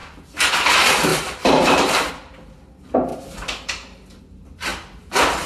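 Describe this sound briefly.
A cast iron radiator being levered with a pry bar on wooden blocks and boards: irregular scraping, creaking and knocking of wood and metal.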